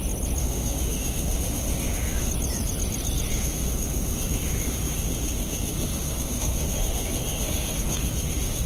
United States Minor Outlying Islands - Bonin Petrel soundscape ...
Sand Island ...Midway Atoll ... Bonin Petrel calls and flight calls ... recorded in the dark sat on the path to the All Hands Club ... lavalier mics either side of a fur covered table tennis bat ... mini jecklin disk ... calls and bill clappering from laysan albatross ... calls from black noddy and white terns ... cricket ticking the seconds ... generators kicking in and out ...